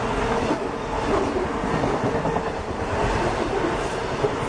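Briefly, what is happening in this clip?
Diesel-hauled freight train of high-sided box wagons running through at speed, wheels clattering over the rail joints.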